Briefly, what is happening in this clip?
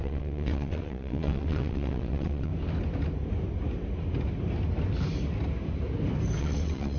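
R68 subway car running at speed, heard from on board: a steady rumble with the clatter of wheels over rail joints.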